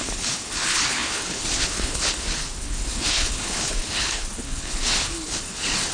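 Wind on the microphone, a steady low rumble and hiss, with soft rustling swishes every second or so.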